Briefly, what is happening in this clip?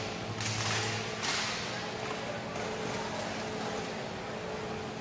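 Roller hockey play heard through the rink glass.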